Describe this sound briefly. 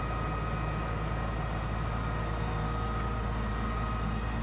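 Drill rig engine running steadily while a Reed wheel-type pipe cutter works on 6-inch steel well casing, with a thin steady squeal that comes and goes. The cutter wheels are tracking into a spiral and scoring threads instead of cutting through.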